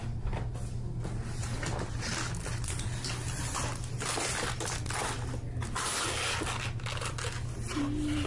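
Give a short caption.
Paper rustling and being handled, with many small clicks and taps from markers being picked up and set against the page.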